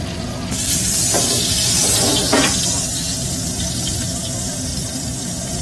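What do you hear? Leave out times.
Grilled pork slices sizzling as they come out of the hot rocket-stove oven onto a steel tray.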